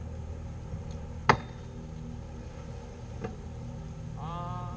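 Kick scooter clacking sharply onto the pavement once, about one and a half seconds in, with a fainter knock about two seconds later, over a steady low rumble. Near the end a brief high squeak rises and then holds.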